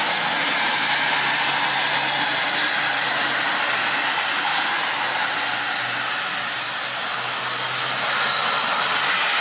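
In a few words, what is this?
rain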